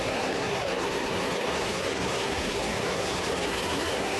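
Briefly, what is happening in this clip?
Steady rushing noise of rain and river water pouring over a low weir, with no clear events in it.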